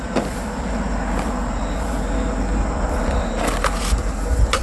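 Steady outdoor background noise with a low rumble, broken by a few short clicks or knocks; the clearest two come near the end.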